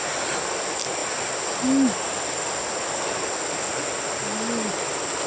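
Steady high-pitched insect drone, with two short low hums from a woman's voice about two seconds and about four and a half seconds in.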